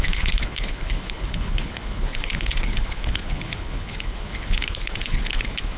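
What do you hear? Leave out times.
Spinning reel clicking in several short rapid bursts while a hooked striped bass is played on a bent rod, over a low steady rumble.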